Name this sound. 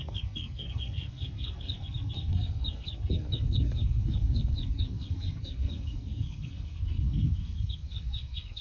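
chick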